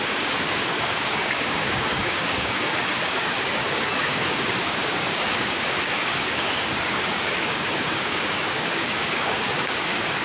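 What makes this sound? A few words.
waterfall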